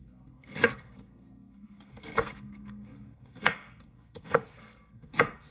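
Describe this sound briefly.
Chef's knife cutting a pineapple on a wooden cutting board.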